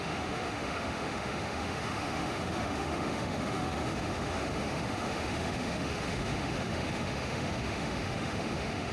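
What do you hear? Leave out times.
Ocean surf breaking and washing up the beach in a steady rush.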